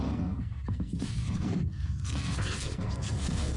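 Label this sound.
paper rustling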